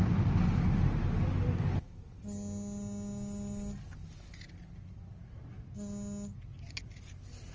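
A faint steady electrical-sounding buzz, about a second and a half long, comes in about two seconds in and again briefly about five and a half seconds in. A faint background hiss drops away about one and a half seconds in, and there is a single soft click near the end.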